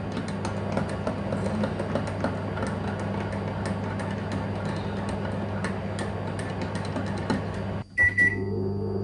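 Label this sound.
microwave oven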